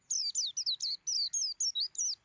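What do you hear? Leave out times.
A white-eye (pleci) singing high-pitched twittering phrases.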